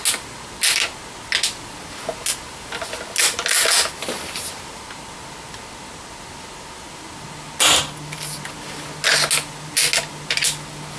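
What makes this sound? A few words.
air rifle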